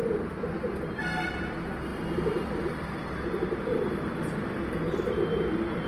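Domestic pigeons cooing, many low coos overlapping in a steady murmur from the flock.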